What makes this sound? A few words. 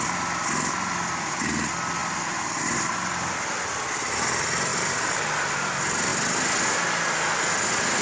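car engine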